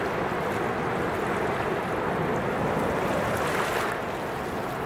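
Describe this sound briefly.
Small Black Sea waves breaking and washing up over the sand at the water's edge: a steady rush of surf that swells and eases gently.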